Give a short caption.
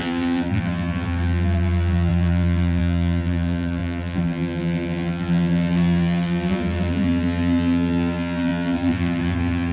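Honda Transalp XL750's parallel-twin engine running under way, its pitch rising and falling as the throttle is opened and closed.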